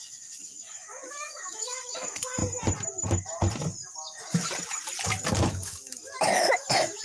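A person coughing in short, loud bursts about two-thirds of the way through, mixed with knocks and thuds of a handheld phone being moved around.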